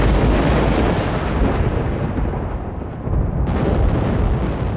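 Thunder rumbling, starting suddenly out of silence and slowly dying away, with a second, brighter burst about three seconds in.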